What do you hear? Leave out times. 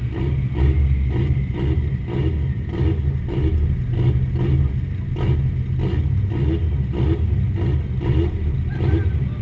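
Car engine idling in a drift-event staging lane: a steady low rumble with an even pulse.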